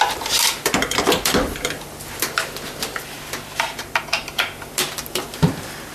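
Scattered light clicks and knocks from handling a small plastic EcoTracker radon monitor and setting it down on a stovetop. A low steady hum comes in about one and a half seconds in.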